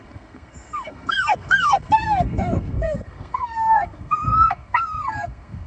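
Spaniel whining over and over: about ten short, high whines, each falling in pitch, starting about half a second in.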